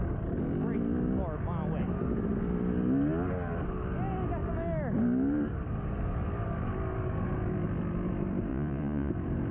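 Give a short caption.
Yamaha YZ250 two-stroke dirt bike engine being ridden hard, its pitch rising and falling again and again as the throttle opens and closes through the gears, over a steady rushing noise.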